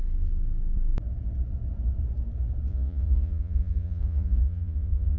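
Low rumble of a shuttle bus driving, heard from inside the cabin, with a single sharp click about half a second in.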